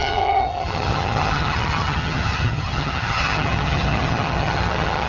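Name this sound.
train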